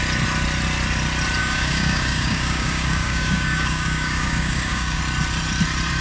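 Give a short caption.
Small engine of a walk-behind soil-working machine with a rear roller running steadily under load as it works along a bed, with a thin steady whine over the engine note; it grows slightly fainter as the machine moves away.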